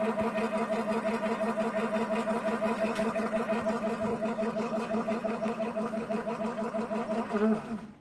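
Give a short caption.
Brushless electric hub motor driven by a Kelly KBS48101X controller.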